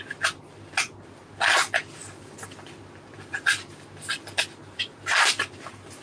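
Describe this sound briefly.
Handheld paper-edge distresser scraping along the edge of patterned paper in short, irregular scratchy strokes, roughening the edge to a worn, frayed look.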